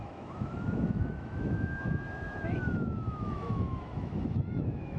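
Emergency-vehicle siren wailing: one tone rises slowly for about two seconds, falls for about a second and a half, and starts to rise again near the end. Underneath runs a steady low rumble of wind on the microphone.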